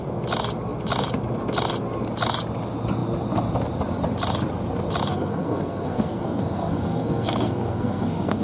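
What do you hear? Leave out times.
Miniature live-steam locomotive running towards and past with its train.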